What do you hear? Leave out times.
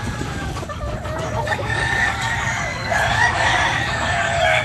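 Roosters crowing.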